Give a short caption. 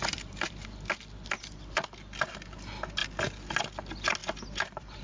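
Hammer striking a rusted nail in an old pallet board to knock it out.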